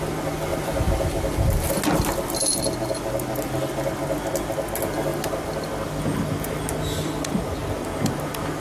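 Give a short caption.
Scattered light clicks and rattles.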